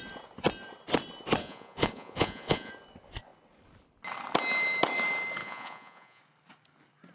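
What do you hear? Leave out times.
Pistol fire: a quick string of about eight shots, each with a metallic ring.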